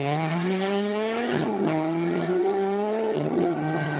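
Ferrari F430's V8 accelerating hard away. The engine pitch climbs, drops at an upshift about one and a half seconds in, climbs again and drops at another shift near the end.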